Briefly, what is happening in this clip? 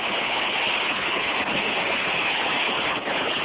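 Heavy rain falling in a steady, unbroken hiss, with a stream of roof runoff pouring into an overflowing bucket and splashing.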